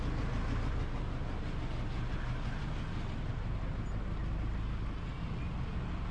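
A vehicle engine running steadily at idle close by, a low, even hum over street noise.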